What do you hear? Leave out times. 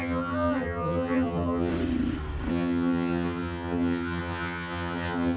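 Dirt bike engine at race pace, revving up and dropping back in repeated surges as the throttle is worked through the trail, with a few sharper climbs in pitch. A steady low rumble of wind lies on the on-board camera's microphone.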